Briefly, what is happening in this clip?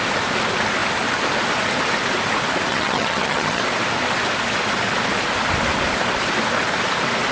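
Small rocky stream running over stones: a steady rush of water.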